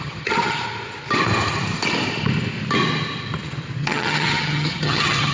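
Sharp hits of a doubles rally, about five, roughly a second apart, with steady background noise between them.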